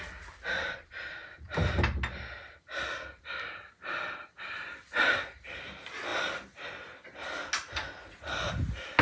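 A person breathing hard in quick, loud gasps, with a heavy thump about one and a half seconds in and another near the end.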